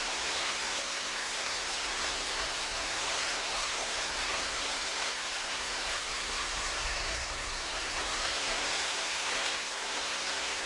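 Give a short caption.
Steady rushing hiss of a tall, narrow waterfall pouring down a rock face.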